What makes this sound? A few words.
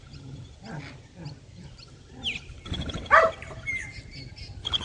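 dog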